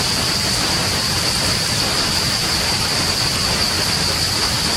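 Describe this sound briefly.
Steady insect chorus in the forest canopy: a continuous high-pitched buzz that holds one pitch throughout, over faint even background hiss.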